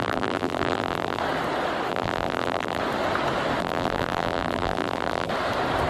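Steady rush of flowing river water, with one short click about two and a half seconds in.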